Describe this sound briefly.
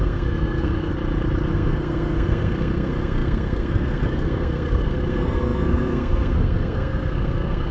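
KTM 350 EXC-F dirt bike's single-cylinder four-stroke engine running on the move.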